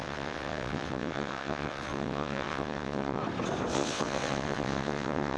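Heavy-haulage truck and multi-axle low-loader carrying a 142-tonne boiler rolling slowly past: a steady rumble of diesel engine and tyres on the road, with wind buffeting the microphone.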